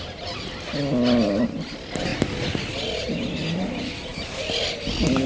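German shepherd puppies making three faint, short, wavering vocal sounds: one about a second in, one around three seconds in, and one at the end.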